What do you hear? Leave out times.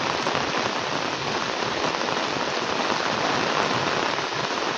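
Heavy rain falling steadily onto flooded lanes, an even hiss of rain on water and hard surfaces.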